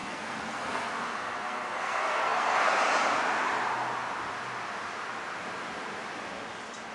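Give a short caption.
Water pouring from a plastic bag into gasoline in a plastic gas can.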